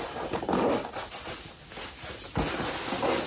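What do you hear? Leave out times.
Rustling and scraping of a hip-seat baby carrier's fabric and straps being handled, in a few short bursts.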